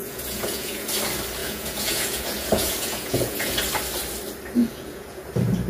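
Kitchen tap running for about four seconds, then shut off, with a few clinks of utensils under the water. Two dull knocks follow near the end.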